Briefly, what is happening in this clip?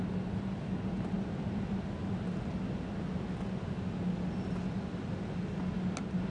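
Steady low machinery hum in an MRT station concourse.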